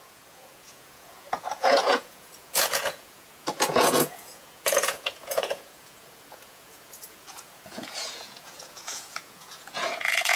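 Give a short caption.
Hands handling and rubbing small craft doll pieces, irregular short rustles and scrapes with a few knocks.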